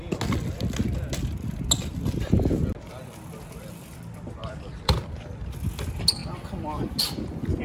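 BMX bike tyres rolling on a concrete sidewalk during wheelie tricks, a steady low rumble broken by four sharp knocks as the wheels drop onto the pavement.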